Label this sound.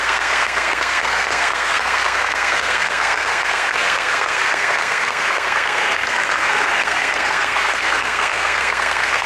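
audience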